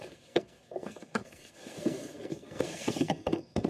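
Cardboard box being opened by hand and a cook set in a fabric drawstring bag pulled out of it: an irregular run of cardboard rustles, scrapes and light knocks.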